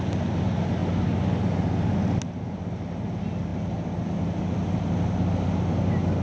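Fishing boat's diesel engine droning steadily as it passes at speed, with water rushing along the hull from its bow wave. Sharp clicks come about two seconds in and twice near the end, each followed by a slight drop in level.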